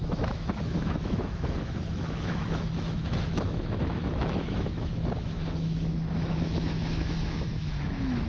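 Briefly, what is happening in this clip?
Wind buffeting the microphone and water spray hissing and splashing as an inflatable towable is pulled at speed over the wake.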